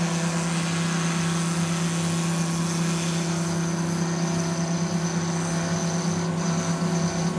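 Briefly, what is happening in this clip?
CNC router spindle running steadily while its bit cuts a groove into a wooden door panel: a constant low hum with a rougher, shifting cutting noise above it.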